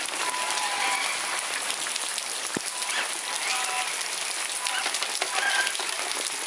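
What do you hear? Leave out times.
Steady rain falling on flooded pavement, pattering on standing water.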